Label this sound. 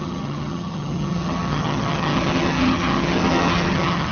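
car exhaust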